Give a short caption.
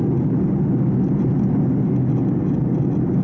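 Fokker 70's rear-mounted Rolls-Royce Tay turbofan running steadily in flight, heard from the cabin right beside it: a loud, even low drone that holds constant.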